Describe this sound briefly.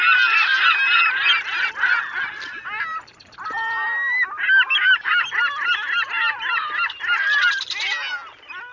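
A flock of birds calling, many short calls overlapping densely, with a few brief lulls.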